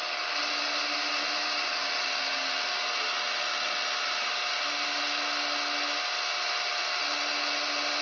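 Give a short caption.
Milling machine running with an end mill cutting a radius into cast-iron castings: a steady machining noise with a constant spindle hum.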